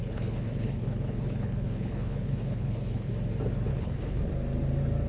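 Car engine idling with a steady low hum, heard from inside the cabin.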